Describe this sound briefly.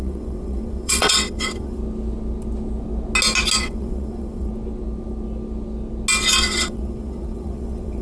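Scattered short clinks of a glass baking dish and a metal spoon against a slow cooker's crock as sliced sausage is added to stew and stirred in, about a dozen in all.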